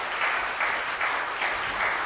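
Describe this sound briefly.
Concert audience applauding.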